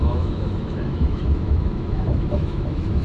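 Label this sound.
train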